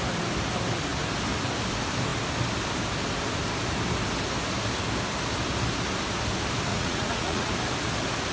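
Waterfall pouring down a rock chute: a steady, unbroken rush of white water.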